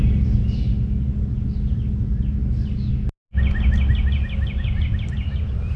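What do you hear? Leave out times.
Outdoor ambience of songbirds chirping.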